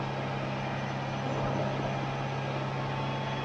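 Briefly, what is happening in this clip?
2006 Subaru Impreza's 2.5 L flat-four engine running steadily at idle in third gear with the car on a lift and the drivetrain turning, giving a steady drone with a whine. The owner traces the whine to the transmission's rear bearing, where the driveshaft enters the transmission.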